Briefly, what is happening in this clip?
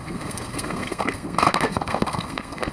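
A few sharp clicks and knocks of plastic bar clamps and 3D-printed parts being handled and set down on a workbench mat.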